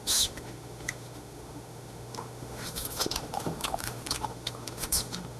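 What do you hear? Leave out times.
Close-miked eating sounds of a person chewing cooked red snow crab leg meat.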